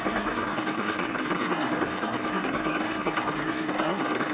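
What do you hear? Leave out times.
Bernina 1260 sewing machine running steadily at speed, stitching continuously while free-motion quilting a quilt border, with a steady motor hum.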